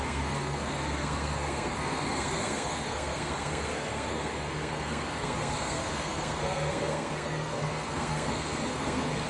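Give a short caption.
Diesel express train pulling out under power.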